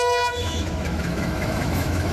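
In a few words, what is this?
train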